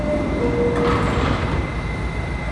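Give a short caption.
A New York City subway train standing at a station with a steady low rumble.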